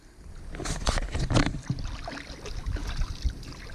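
Shallow lake water sloshing and splashing around a person's hands and feet at the shoreline, irregular and uneven, quieter for the first second.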